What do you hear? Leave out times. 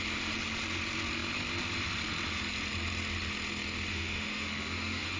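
Racing go-kart engine recorded from the kart's onboard camera at full race pace.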